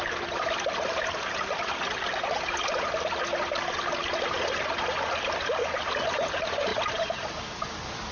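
Water from a pressure spring welling up out of sandy ground, softly gurgling and bubbling. It grows quieter near the end.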